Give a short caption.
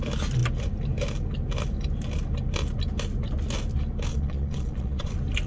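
Close-miked chewing of crunchy food, most likely the home-fried tortilla chips.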